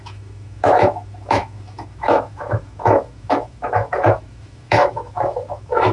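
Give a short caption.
Kittens wrestling in a fabric cat bed.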